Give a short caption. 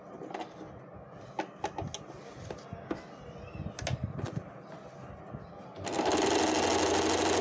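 Usha Stitch Magic electric sewing machine running a dense decorative embroidery stitch, in stop-start spells.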